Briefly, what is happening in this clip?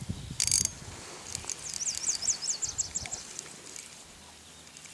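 Fishing reel working against a hooked fish on a bent rod: the reel cranked in bursts and the drag letting out line in runs of quick ticks.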